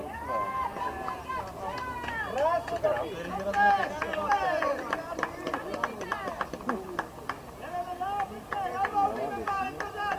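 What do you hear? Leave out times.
Players' voices calling and talking on a softball field, none of it clear enough to make out as words, with scattered short sharp clicks.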